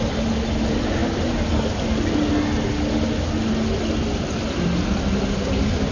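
Steady ambient rush of noise, even and unchanging in level, with faint low tones coming and going underneath.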